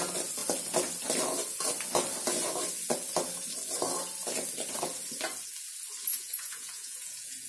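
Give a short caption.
Sliced shallots, garlic and curry leaves sizzling in hot oil in a metal kadai, with a metal spatula scraping and tapping the pan as they are stirred.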